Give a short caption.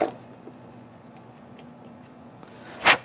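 Scattered metallic clicks and knocks as a small aluminium part is worked loose by hand from a mini lathe's three-jaw chuck and lifted out.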